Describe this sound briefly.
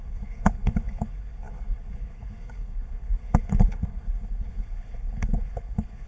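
Abseiling down a concrete chimney.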